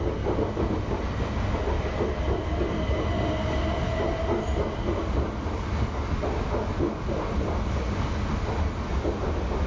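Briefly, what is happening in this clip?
Southeastern Class 375 Electrostar electric multiple unit running past along the platform at speed: a steady rumble of wheels on rail.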